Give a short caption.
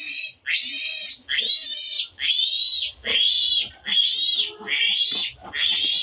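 A three-day-old piglet squealing over and over while it is held and handled for vaccination.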